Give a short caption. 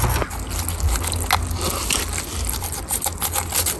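Knife cutting and scraping inside a freshly caught salmon's belly cavity as the roe skeins are worked loose: irregular scrapes and small clicks over a steady low hum.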